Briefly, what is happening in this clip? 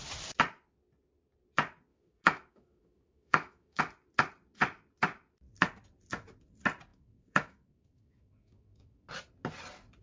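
Kitchen tap running into a sink in two stretches, with handling clatter of bowls and utensils around them.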